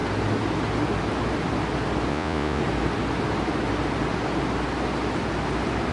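Steady room background noise, an even hiss with a low hum beneath and no distinct sounds standing out.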